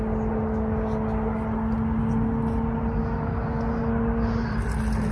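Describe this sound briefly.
Steady mechanical hum of a motor or engine, holding a few constant pitches over low outdoor rumble.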